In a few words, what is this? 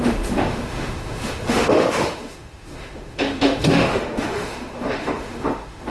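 metal clunks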